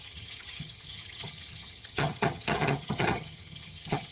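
Boiled potato pieces sizzling steadily in hot oil in a pan. About two seconds in, a quick run of loud scrapes and knocks as a spatula stirs them against the pan, with one more knock near the end.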